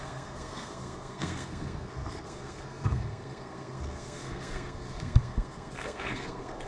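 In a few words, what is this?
running water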